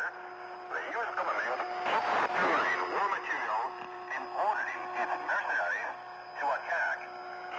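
Speech heard through shortwave radio reception, thin and degraded, with faint steady whistling tones coming and going underneath.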